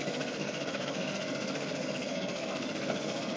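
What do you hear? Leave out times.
Mobile crushing plant running steadily: diesel engine noise mixed with the rattle and clatter of concrete rubble being crushed, and crushed gravel pouring off a conveyor onto a stockpile.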